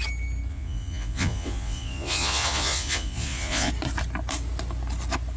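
Glossy chrome baseball cards being handled by hand: light ticks and rustles as the cards slide over and tap against one another, with one sharper click about two-thirds through, over a faint low hum.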